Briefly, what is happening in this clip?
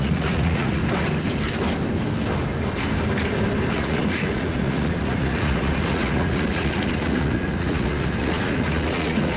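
Freight train of covered hopper wagons rolling past, a steady loud rumble of steel wheels on rails with repeated clicks as the wheelsets cross rail joints.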